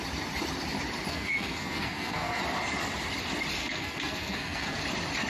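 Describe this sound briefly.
Freight train of tank wagons rolling past at steady speed: a continuous rumble with the clickety-clack of wheels over rail joints and a few faint wheel squeals.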